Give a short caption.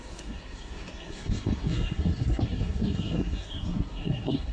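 Small birds chirping over a low background rumble.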